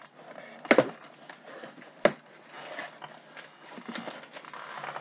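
Cardboard shipping box being opened by hand: two sharp snaps of the taped flaps pulling free, about a second and two seconds in, then the rustle of cardboard being handled.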